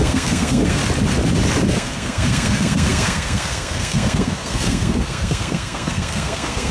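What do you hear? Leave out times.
Wind buffeting the microphone in uneven gusts over the wash of choppy sea water around a moving boat.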